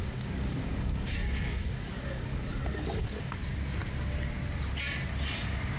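Steel ladle stirring a thick lentil-and-greens kootu in a pot, with a few clinks and two short scrapes against the pot, about a second in and again about five seconds in, over a steady low rumble.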